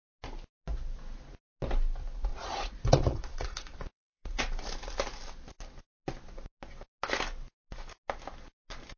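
Plastic shrink wrap being torn off a cardboard baseball-card hobby box and crinkled by hand as the box is opened, in stop-start bursts.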